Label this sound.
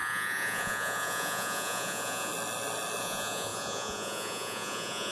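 vacuum pump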